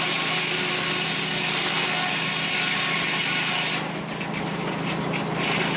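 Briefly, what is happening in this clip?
Large circular sawmill head saw cutting through a log on the carriage: a harsh, loud sawing noise that comes in several long stretches with short breaks between, over the steady hum of the saw's drive.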